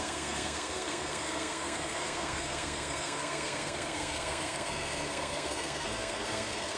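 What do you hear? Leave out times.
Cessna Caravan 208B's Pratt & Whitney PT6A turboprop spooling up just after light-off during an engine start on its stock 200-amp starter generator. A steady rush with a high turbine whine that rises in pitch throughout as gas-generator speed climbs.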